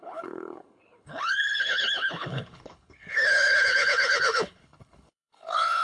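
A horse whinnying twice, each call about a second and a half long with a fast quaver in its pitch. Near the end a different animal's call begins, arching up and down in pitch.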